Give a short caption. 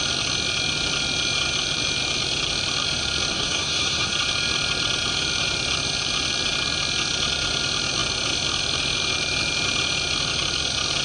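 1993 Fuji Electric FK319A-240R 240 MB hard drive running a seek test: the head actuator chatters in a rapid stream of seeks over a steady high spindle whine from its worn spindle bearings.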